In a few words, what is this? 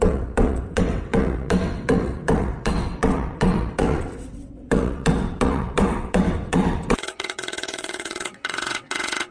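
hammer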